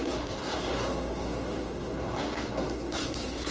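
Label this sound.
bubble wrap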